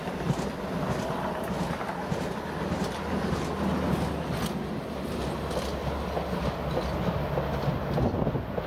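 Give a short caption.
Talgo-type coaches of a 'Strizh' high-speed passenger train rushing past, their wheels clicking rapidly over the rails.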